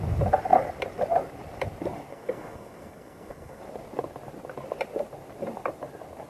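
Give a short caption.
Mountain bike rolling over a leaf-covered dirt trail: tyres rustling and crunching through dry leaves.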